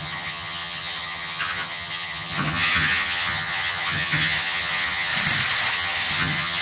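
Onions and tomato sizzling in hot oil in a pressure-cooker pot. The sizzle grows louder about two and a half seconds in, and from then on a spatula scrapes and stirs through the pan in repeated strokes.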